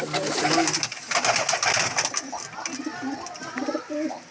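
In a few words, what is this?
pigeon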